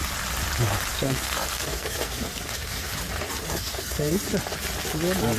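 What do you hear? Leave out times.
Pork belly and onion slices sizzling on a round griddle pan over a portable gas stove.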